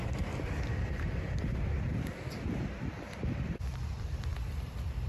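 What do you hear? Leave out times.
Footsteps crunching in fresh snow over a steady low rumble on the microphone.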